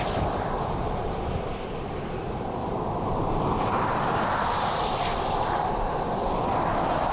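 Roadside ambience: a steady chirring of insects, with vehicles passing on a highway, swelling and fading about four and again about six and a half seconds in.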